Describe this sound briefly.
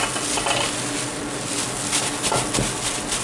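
Plastic-gloved hands scooping chili-coated radish cubes for kkakdugi around a stainless steel bowl: a continuous rustling with irregular small clicks and taps against the bowl.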